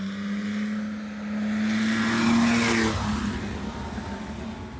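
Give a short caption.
Porsche 911S 2.7 Targa's air-cooled flat-six through a Dansk sport exhaust, driving past at speed.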